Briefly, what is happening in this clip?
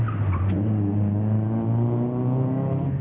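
Car engine revving hard through an autocross run.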